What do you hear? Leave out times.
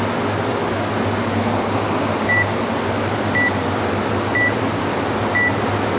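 Workout timer app counting down.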